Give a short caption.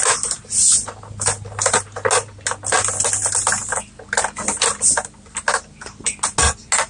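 Plastic Lego pieces clicking and tapping as the top sections of a Lego airliner's fuselage are pressed back into place: irregular light clicks throughout.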